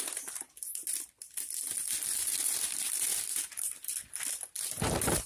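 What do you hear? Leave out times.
Clear plastic wrapping sheet crinkling and rustling in repeated bursts as it is handled.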